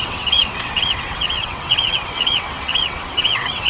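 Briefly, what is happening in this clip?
Birds calling.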